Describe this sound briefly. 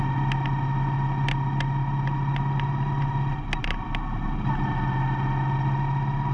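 Motor vehicle engine running steadily while driving along a road.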